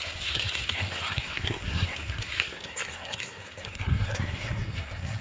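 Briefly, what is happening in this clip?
Hooked wallago attu catfish splashing at the surface close to the bank.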